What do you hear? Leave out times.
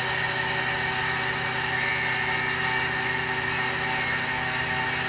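Thermomix blade spinning at speed 9, milling granulated sugar.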